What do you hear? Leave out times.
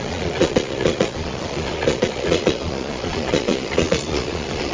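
Container freight train's flat wagons rolling past, their wheels clacking over rail joints in repeated clusters over a steady rumble.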